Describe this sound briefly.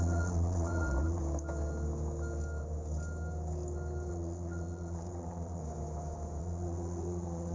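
New Holland L218 skid steer loader running, its engine pitch wavering as it works.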